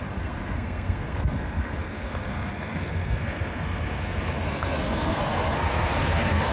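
Outdoor ambience: a steady low rumble and hiss like wind on the microphone. A single sharp thump comes about one and a half seconds in, and the noise swells in the second half.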